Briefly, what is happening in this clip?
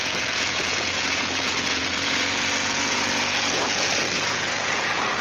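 Ural sidecar motorcycle's flat-twin engine running steadily while riding along a gravel road.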